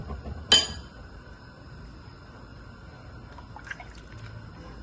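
A single sharp clink of a utensil about a second in, then a ladle stirring chicken broth in a nonstick pan, with soft liquid sloshing and a few small taps.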